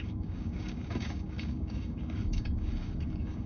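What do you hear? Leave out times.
Scattered small, sharp crunches of people biting and chewing a Dubai chocolate bar, whose filling of shredded kataifi pastry is very crunchy, over a steady low hum inside the car.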